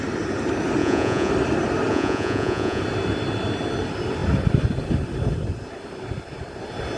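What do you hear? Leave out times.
An Endeavour diesel railcar running past close below.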